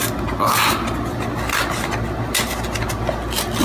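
A small cardboard candle box being ripped open along its glued seam by hand: card rubbing and scraping, with a few short, sharp tearing snaps.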